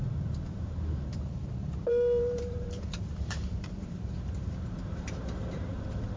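Aircraft cabin chime: a single ding about one and a half seconds in, fading over about a second, as the seat belt sign goes off after arrival at the gate. Under it runs a low cabin hum with scattered small clicks and rattles.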